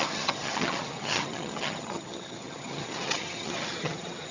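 Night insects, crickets among them, trilling steadily, with a few scattered soft clicks and knocks.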